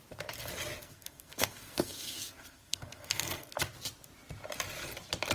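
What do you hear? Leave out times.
Fast Fuse adhesive roller drawn along the edges of a piece of cardstock: faint rasping strokes of the adhesive peeling onto the paper, with scattered light clicks and taps of the applicator and paper on the table.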